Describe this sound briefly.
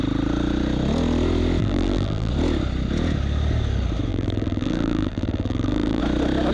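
Husqvarna dirt bike engine revving up and down with the throttle while riding rough single track.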